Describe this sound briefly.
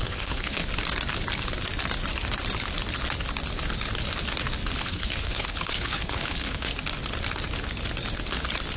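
Steady rain: a dense, unbroken patter of raindrops falling close by, with a constant high hiss.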